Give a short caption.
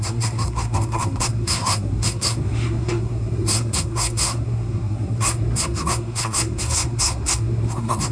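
Graphite pencil sketching on paper.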